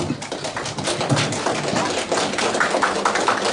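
Audience applauding, many people clapping by hand.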